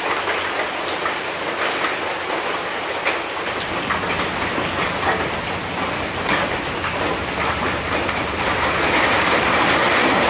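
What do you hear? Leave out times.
Water in a small pot on a soda-can alcohol stove coming up to the boil.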